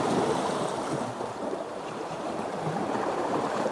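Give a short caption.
Sea water washing against rock ledges in a steady wash, with no distinct splashes or knocks.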